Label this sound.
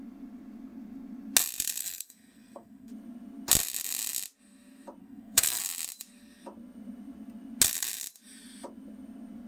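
gas torch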